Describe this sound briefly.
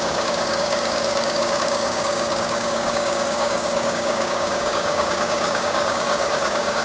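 Bridgeport milling machine running with its cutter head face-milling a thin plastic sheet held on a vacuum chuck. It makes a steady machining hum with a constant mid-pitched tone throughout.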